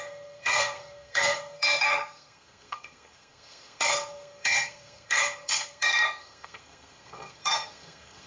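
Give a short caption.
Hand hammer striking a red-hot steel tong rein on an anvil's edge, drawing out the bar.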